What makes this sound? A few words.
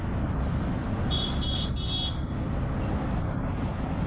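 road traffic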